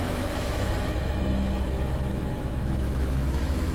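Street traffic: a steady low motor-vehicle engine rumble with road noise.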